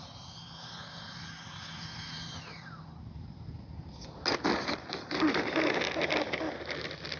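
Electric ducted fan whine of an E-flite 80mm F-16 Thunderbirds RC jet, falling in pitch as the throttle comes back, then a sharp knock as the jet touches down and a rough rolling noise of its wheels on the asphalt runway for about three seconds.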